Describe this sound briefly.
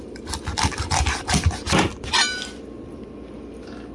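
Knife cutting and scraping through a vermilion rockfish on a cutting board: scattered crunches, scrapes and taps.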